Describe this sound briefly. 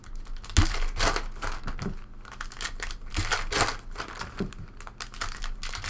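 Foil trading-card pack wrappers crinkling and tearing open by hand, in irregular bursts.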